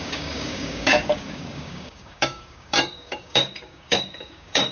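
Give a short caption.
Old manual tire changing tool at work on a steel truck wheel.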